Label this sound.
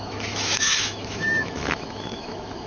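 steam whistle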